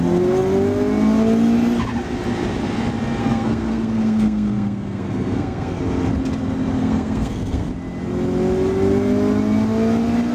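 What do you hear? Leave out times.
Car engine heard from inside the cabin at track pace, repeatedly revving up in rising runs broken by quick upshifts, dropping back between them.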